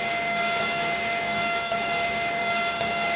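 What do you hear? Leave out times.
Small electric motor of a homemade toy tractor running steadily.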